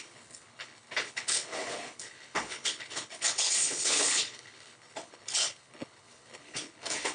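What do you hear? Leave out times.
Irregular rustling, clicks and knocks of things being handled and moved about close to the phone, with bursts of cloth-like rustling now and then.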